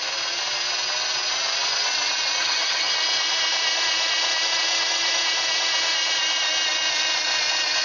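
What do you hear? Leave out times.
A Singer 403A sewing machine running with its covers off: its built-in electric motor drives the steel worm gear, hand wheel and shafts with an even, pitched mechanical hum.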